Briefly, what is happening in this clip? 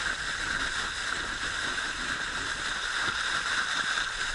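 Water rushing and splashing along the hull of a Triton TR186 bass boat running across a lake, heard from low on the hull's side, with wind and a steady high hum.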